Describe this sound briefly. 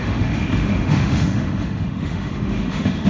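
Freight cars of a Union Pacific intermodal stack train rolling past.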